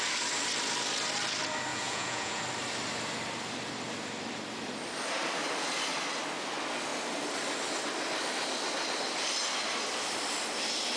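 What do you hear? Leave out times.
BNSF freight train passing close by.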